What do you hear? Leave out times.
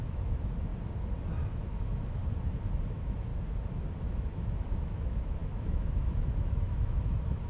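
Wind noise from the airflow of a tandem paraglider flight buffeting an action camera's microphone: a steady low rumble.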